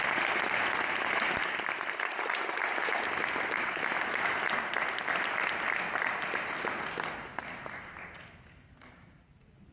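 Audience applauding, with single sharp claps standing out close by. The applause fades away about eight or eight and a half seconds in.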